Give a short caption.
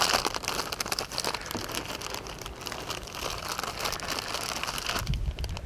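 Clear plastic packaging bag crinkling as it is handled and opened.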